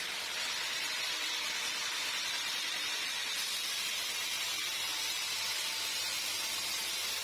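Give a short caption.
Homemade band sawmill running steadily, its blade cutting lengthwise through a teak log.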